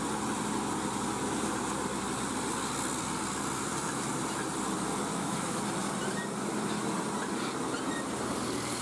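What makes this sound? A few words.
truck engine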